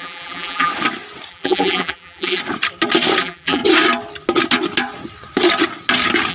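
A steel ladle stirring and scraping thick frying masala against the side of a metal cooking pot, with a hiss under it. From about one and a half seconds in come quick repeated strokes, two to three a second.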